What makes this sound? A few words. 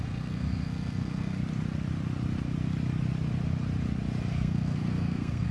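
jet airliner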